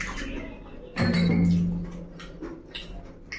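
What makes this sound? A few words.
puri shell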